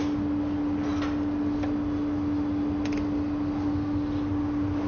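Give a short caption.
Steady, loud machine hum from commercial kitchen equipment, one constant low tone over a rumble.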